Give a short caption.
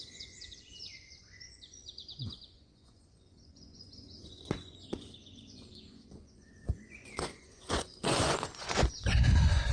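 Small birds singing: repeated quick trills and chirps.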